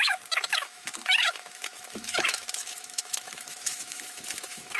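Packaging being unwrapped by hand: irregular bursts of crinkling and rustling, the loudest in the first second, with a faint steady hum underneath.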